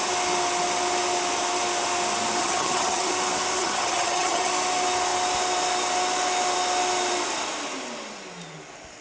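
High-powered countertop blender running at full speed on thick cashew cream, with a tamper pushed down through the lid to keep it turning over, a steady whine over a loud rush. About seven and a half seconds in it is switched off and the motor winds down, its pitch falling as it fades out.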